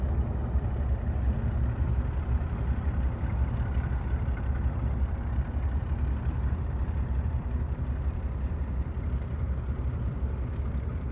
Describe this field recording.
11.01.2014 - Arriving at Cootamundra from Stockinbingal are a pair of 48 class Graincorp engines 48204,48218 on a loaded wheat/grain train.